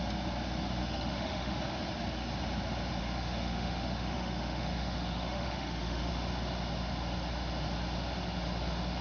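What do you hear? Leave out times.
JCB 3DX backhoe loader's four-cylinder diesel engine running steadily while the front bucket pushes soil.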